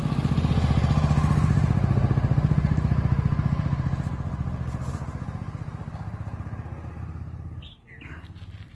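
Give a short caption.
A motor vehicle engine running with a low, rapid, even beat.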